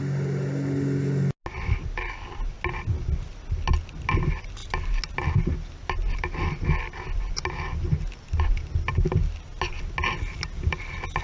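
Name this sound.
footsteps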